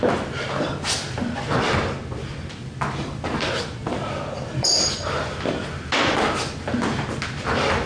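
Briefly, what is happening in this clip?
A person doing burpees on a gym floor: a string of short thuds and knocks from hands and feet meeting the floor.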